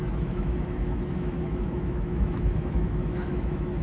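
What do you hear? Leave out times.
Jet airliner cabin noise while taxiing: a steady deep rumble with a constant hum through it and a few faint ticks.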